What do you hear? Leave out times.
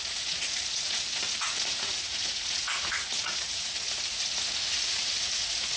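Beef intestines (gopchang, daechang) and beef heart sizzling on a hot grill plate: a steady high hiss of frying fat, with scattered clicks of metal tongs and scissors working the meat.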